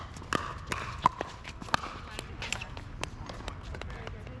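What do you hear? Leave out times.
A pickleball rally.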